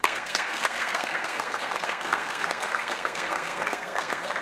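Audience applauding, starting suddenly just after the start and going on steadily as many hands clap at once.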